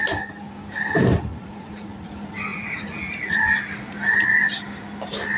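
Close-up eating sounds from hand-eating rice and fish: chewing and a few soft thumps, the loudest about half a second in. Short high chirping calls repeat in the background, over a steady low hum.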